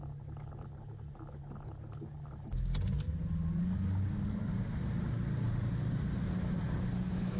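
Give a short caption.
Small boat's outboard motor running at low speed.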